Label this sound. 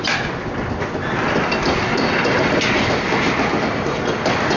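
garage door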